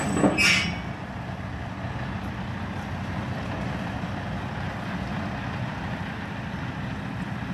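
Lumber delivery truck with a tilting roller-bed trailer, its engine running steadily with a low rumble. There is a short, sharp burst of noise about half a second in.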